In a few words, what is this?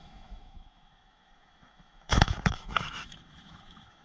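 fish splash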